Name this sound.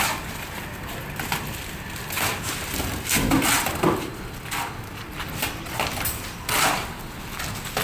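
plastering tools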